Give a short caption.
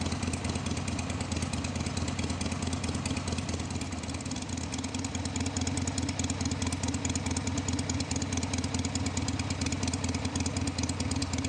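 2001 Harley-Davidson Sportster 883's air-cooled V-twin engine idling, its note shifting slightly a few times.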